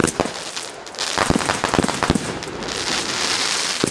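Aerial fireworks battery firing in quick succession: a rapid run of sharp bangs, with a dense crackling hiss in the middle and another cluster of bangs near the end.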